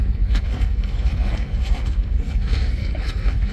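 Two people chewing mouthfuls of burger, with scattered small wet clicks, over a steady low rumble inside a car cabin.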